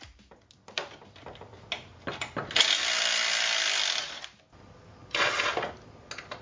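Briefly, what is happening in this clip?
Handheld power tool run in bursts on the bolts of a steel bumper's mounting brackets.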